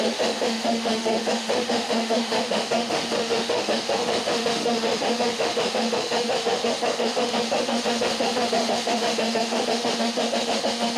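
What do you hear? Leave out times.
Steam locomotive exhaust beats from Ffestiniog Railway Double Fairlie no. 12 "David Lloyd George" hauling the train, heard from the carriage behind.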